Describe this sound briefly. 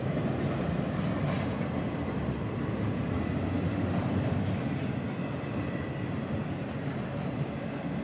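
Double-stack container well cars rolling past close by: a steady rumble of steel wheels on rail, with a few sharp clacks scattered through it.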